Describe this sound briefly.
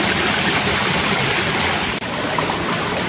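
Shallow, rocky forest stream flowing, a steady rush and trickle of water over stones.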